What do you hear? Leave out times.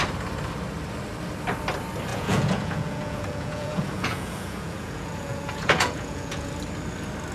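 Diesel engines of a Mahindra tractor and a JCB backhoe loader running steadily while the backhoe digs, with a few sharp clanks.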